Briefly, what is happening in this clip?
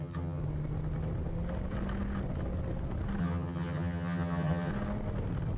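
Car engine and road rumble.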